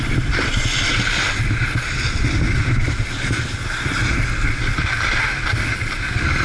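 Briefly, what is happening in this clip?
Skis sliding and scraping over groomed snow on a downhill run, with a steady low wind rumble on the camera's microphone.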